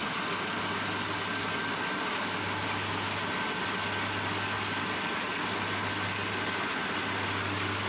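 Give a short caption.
Kubota DC70 Plus combine harvester's diesel engine and threshing machinery running steadily under load as it cuts flattened, lodged rice.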